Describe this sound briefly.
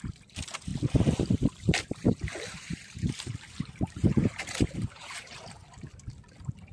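Sea water splashing and sloshing against a small fishing boat, with irregular knocks and thumps.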